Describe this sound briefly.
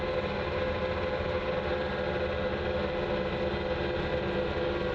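Bobcat 2410 loader driving along at road speed, heard from the operator's seat: its engine and drivetrain make a steady drone with a strong, even hum in it.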